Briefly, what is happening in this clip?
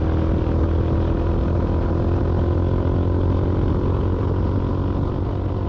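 Motorcycle engine running steadily while riding at road speed.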